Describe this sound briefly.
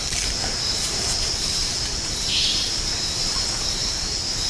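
Night insects trilling steadily in one continuous high-pitched drone.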